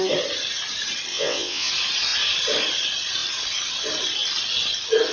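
Chicken pieces deep-frying in hot oil in a wok, a steady sizzle, with short clinks of metal tongs against the pan or mesh strainer about every second.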